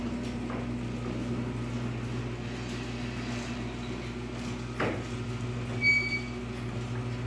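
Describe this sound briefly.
Electric garage door opener running as a sectional garage door rises.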